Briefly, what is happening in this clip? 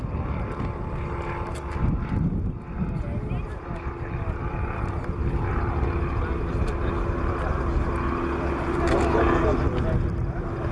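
Pipistrel Virus light aircraft flying by.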